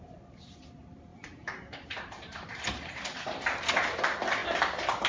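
A door latch clicks and a classroom door is pulled open about three seconds in, then a small group of people clap, the clapping growing louder toward the end.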